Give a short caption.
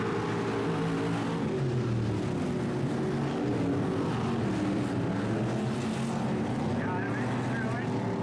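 Several dirt-track stock car engines running at race pace, their pitch rising and falling over and over as the cars lap the oval and pass.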